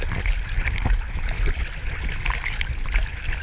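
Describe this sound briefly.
Choppy lake water sloshing and splashing against a swimming Labrador retriever and the camera strapped to its vest, over a steady low rumble.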